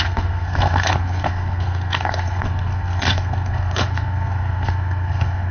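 Foil trading-card pack wrapper being torn open and crinkled by gloved hands: a string of sharp crackles, loudest about three and three and a half seconds in, then stopping, over a low steady hum.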